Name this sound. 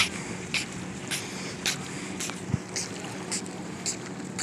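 footsteps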